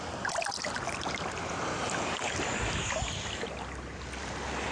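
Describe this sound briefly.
Calm sea water lapping and sloshing around a phone held at the surface by a swimmer, a steady wash of small waves.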